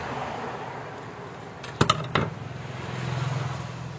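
Two sharp clicks of a thin metal rod and small reel-handle parts knocking on a hard tabletop about two seconds in, a fraction of a second apart, over a steady low hum.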